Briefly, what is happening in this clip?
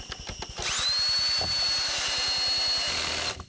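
Power drill driving a screw through a plastic pegboard tile into the wall.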